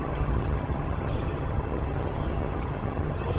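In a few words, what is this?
cracker crunch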